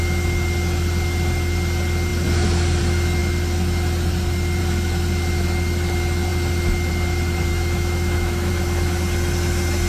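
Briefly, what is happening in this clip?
A vacuum motor runs steadily with a low hum and a hiss.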